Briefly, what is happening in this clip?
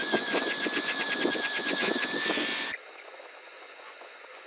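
Electric hand mixer whipping cream at high speed: a loud, high-pitched motor whine with a fast, even pulsing.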